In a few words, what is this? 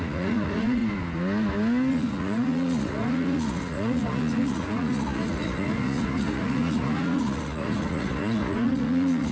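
snowmobile engine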